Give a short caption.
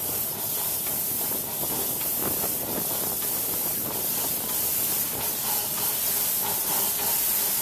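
Two-foot-gauge steam locomotive running, heard from the cab: a loud, steady hiss of steam that does not let up.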